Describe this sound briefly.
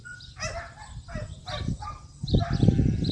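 A young herding-dog pup gives a few short high yips, with small bird chirps and bursts of low rumble around them.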